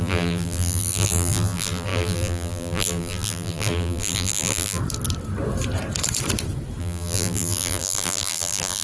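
Nestlé Munch bar's plastic (PP) wrapper being handled and torn open: scattered crinkling and crackling, with a louder run of tearing about seven and a half seconds in.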